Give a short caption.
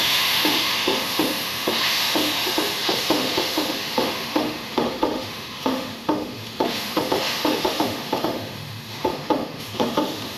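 Spiced masala sizzling in oil in a metal kadai after half a cup of water has gone in, while a slotted spatula stirs it and knocks and scrapes against the pan in quick repeated strokes.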